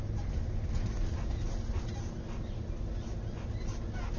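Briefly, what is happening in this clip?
Steady low rumble of a vehicle driving on the highway: road and engine noise.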